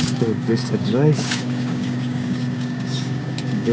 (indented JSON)
{
  "title": "maj, (Ice cream guy) Belgrade - Prodavacica sladoleda (Ice cream guy)",
  "date": "2011-06-15 14:09:00",
  "latitude": "44.83",
  "longitude": "20.45",
  "altitude": "71",
  "timezone": "Europe/Belgrade"
}